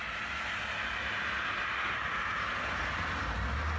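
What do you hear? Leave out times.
A road vehicle passing by.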